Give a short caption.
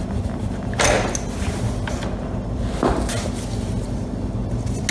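Scattered clicks, clacks and rattles of plastic and metal parts being handled as the air cleaner housing and carburetor linkage of a Kohler Courage XT-7 engine are taken apart, with a few sharper knocks, over a faint steady hum.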